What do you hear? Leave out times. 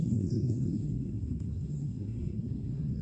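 Outdoor forest ambience.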